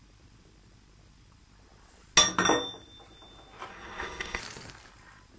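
A sharp clink of hard debris being knocked among broken tile and brick rubble, ringing briefly, followed by a scraping rustle of the rubble being shifted.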